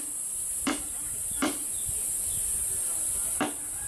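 Small hammer tapping nails into the rim of a skin-covered gourd instrument body to anchor its strings: four sharp knocks, each with a short hollow ring, unevenly spaced with a longer gap before the last. A steady high hiss runs underneath.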